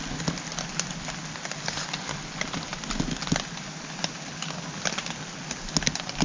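Small wood fire crackling inside a folding metal twig stove, with irregular sharp snaps several times a second.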